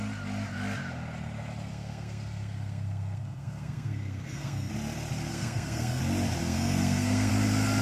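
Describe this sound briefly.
ATV engine running steadily as the quad drives through shallow lake water.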